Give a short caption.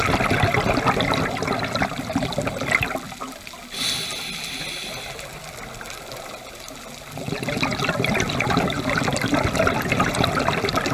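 Scuba regulator underwater: a diver breathing.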